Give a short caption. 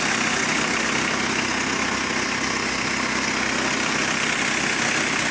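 Fiat Scudo's 1.9-litre turbodiesel engine idling steadily, with the rapid, even knock of diesel combustion.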